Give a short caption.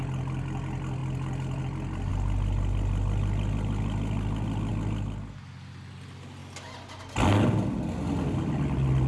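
Dodge Charger Scat Pack's 392 HEMI V8 exhaust.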